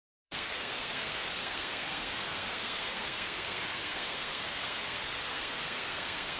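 Loud, steady static hiss like white noise, with no game sounds audible through it. It cuts in abruptly after about a second of dead silence and cuts off just as suddenly near the end.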